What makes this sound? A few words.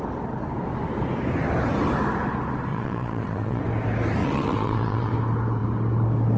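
road traffic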